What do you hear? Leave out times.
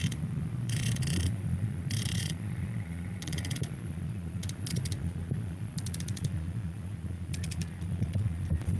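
Ratchet-type piston ring compressor being tightened around a piston to squeeze its rings before it goes into the bore: several short runs of rapid ratchet clicks, with a few sharp knocks of metal on metal.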